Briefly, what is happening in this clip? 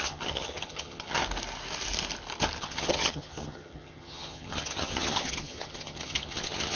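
Plastic courier mailer bag crinkling and crackling irregularly as it is handled and pulled open by hand.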